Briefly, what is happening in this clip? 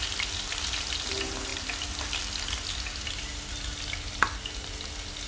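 Pieces of field rat sizzling in hot oil in a frying pan as they are laid in one by one with tongs.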